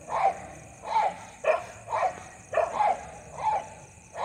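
Dogs barking at each other in a steady run of about seven barks, roughly one every two-thirds of a second.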